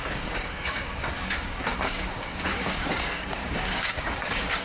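Passenger train coaches rolling along a station platform, heard from an open coach window: a steady running rumble with wheel clacks over the rail joints at irregular intervals.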